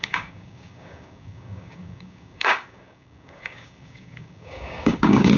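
Motorola Razr flip phone being handled: a few faint clicks, then one sharp snap about two seconds in as the phone is folded shut. Near the end comes rustling handling noise and a knock as the phone is set down on a wooden floor.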